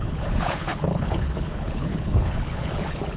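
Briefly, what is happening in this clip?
Wind buffeting the microphone on open water, a steady choppy rumble, with a few sharp knocks on the boat.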